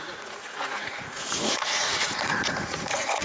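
Footsteps scraping and crunching on a rocky trail, with a few sharp knocks, the loudest about one and a half seconds in and again shortly before the end, mixed with the knocks of the camera being handled.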